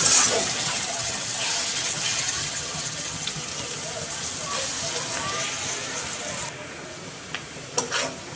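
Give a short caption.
Sliced onions sizzling in hot oil in a metal karahi, with a spatula scraping and tapping against the pan at irregular intervals as they are stirred.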